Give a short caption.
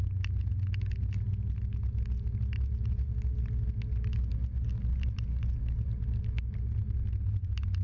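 Off-road vehicle's engine running steadily with a low rumble as it drives along a muddy trail, a faint whine coming and going and many sharp little ticks scattered throughout.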